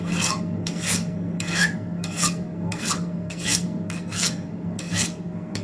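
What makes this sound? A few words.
rasping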